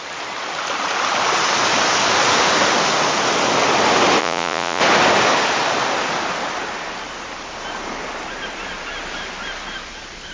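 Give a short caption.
Sea surf washing onto a shore.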